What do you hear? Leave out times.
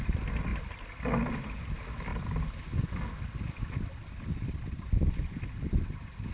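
Wind buffeting the microphone over water rushing along the hull of a Dufour 45e sailing yacht under way, with a few sharp knocks.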